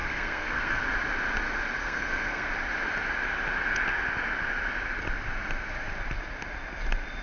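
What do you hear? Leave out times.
Moped riding through city traffic: wind rushing over the microphone over the steady running hum of the bike and surrounding traffic.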